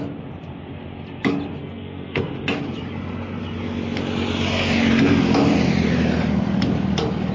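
Several sharp knocks of a stone striking a steel rod being driven into a clogged hole in a tractor trolley's steel frame, to clear the hole. A motor vehicle's engine then swells to its loudest about five seconds in and eases off.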